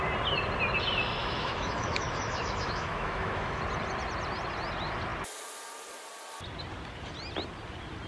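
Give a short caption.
Outdoor riverside ambience: a steady hiss with songbirds chirping throughout.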